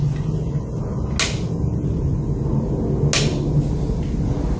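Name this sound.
socket switch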